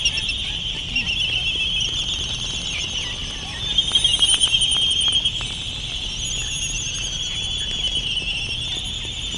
Laysan albatross dancing ... Sand Island ... Midway Atoll ... bird calls ... canaries ... open lavalier mics on mini tripod ... background noise ...